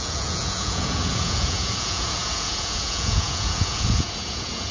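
Steady machine hiss from a CNC router, with a low rumble from its axis drives as the knife head is jogged with the hand wheel; the rumble swells about half a second in, has a few short low pulses near its end, and drops away after about four seconds.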